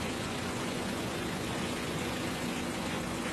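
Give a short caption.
Steady drone of an aircraft engine with rushing air, carrying a few steady hum tones that do not change.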